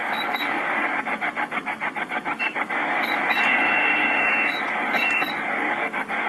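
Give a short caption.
Galaxy DX2527 CB radio's receiver static and hiss from its speaker as the channel selector is turned down through the 27 MHz band. Short high beeps come in quick runs, and the static flutters in rapid pulses several times.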